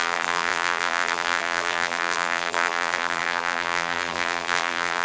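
Audience applauding steadily in a large stone cathedral, many hands clapping densely together.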